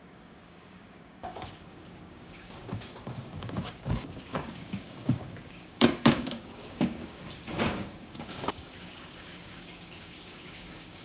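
Hollow plastic hood and tray of a Deo-Toilet cat litter box knocking and scraping against each other and the cardboard carton as they are lifted out. An irregular string of knocks starts about a second in, the loudest two close together about five and a half seconds in, and it dies down near the end.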